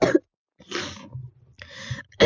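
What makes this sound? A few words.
cough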